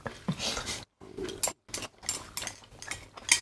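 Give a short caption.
Chopsticks clicking and scraping against small ceramic bowls while eating, a string of short, light clicks at uneven intervals.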